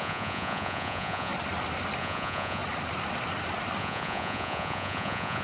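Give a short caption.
Small waterfall and creek tumbling over rocks: a steady rush of running water.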